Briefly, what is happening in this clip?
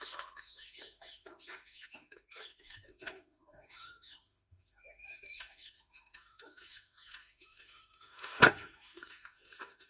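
Hand work on the open crankcase of a Bajaj auto rickshaw two-stroke engine: steel gears and small parts clinking and scraping as a gear is fitted on its shaft.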